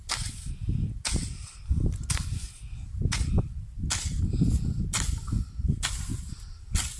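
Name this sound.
hoe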